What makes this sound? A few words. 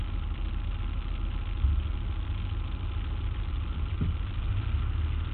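street traffic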